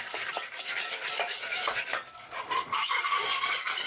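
Wire whisk stirring flour, lemon juice and water together into a blanc in a saucepan: rapid, continuous clicking and scraping of the wires against the pan.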